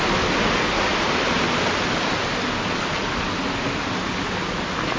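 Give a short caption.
Rushing white water of river rapids.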